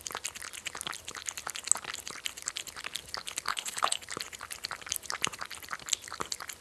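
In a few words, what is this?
cat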